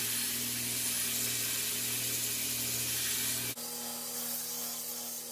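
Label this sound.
belt grinder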